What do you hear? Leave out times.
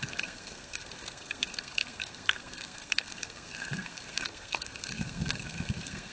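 Underwater ambience picked up by a camera in its waterproof housing on a reef: a steady muffled hiss scattered with sharp clicks and crackles.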